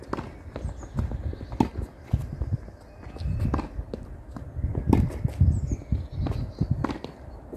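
Tennis rally in doubles: a string of sharp pops as the ball is struck by racquets and bounces on the court, the loudest near the end, with players' footsteps thudding and scuffing on the court.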